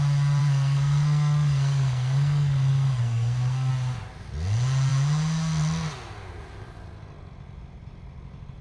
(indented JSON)
{
  "title": "Lithuania, Utena, somebody cut trees",
  "date": "2011-09-22 17:15:00",
  "description": "biking through the forest Ive spied two men cutting trees",
  "latitude": "55.52",
  "longitude": "25.60",
  "altitude": "117",
  "timezone": "Europe/Vilnius"
}